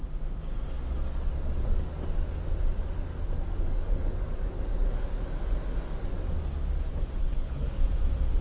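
Jeep Grand Cherokee CRD's diesel V6 and tyres on a dirt trail while driving slowly: a steady, uneven low rumble.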